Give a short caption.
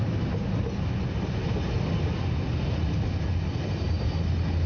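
A freight train's wagons rolling past at close range, wheels running over the track with a steady low rumble and rail clatter.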